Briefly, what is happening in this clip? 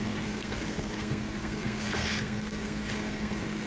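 Diced onion and garlic sizzling softly in oil in a stainless steel frying pan as a spatula stirs them.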